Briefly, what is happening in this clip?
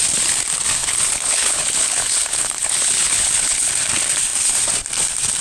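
Plastic packaging bags crinkling and rustling as they are handled: a dense, continuous run of small crackles.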